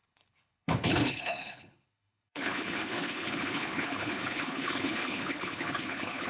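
A loud, short clatter about half a second in, then after a brief gap a kitchen tap running steadily, its stream splashing onto a bowl sitting in a stainless steel sink.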